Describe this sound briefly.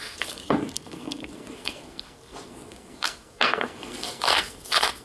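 Wooden salt and pepper mills being twisted by hand over a jug. Each turn gives a short gritty crunch as the grinder cracks the salt and peppercorns.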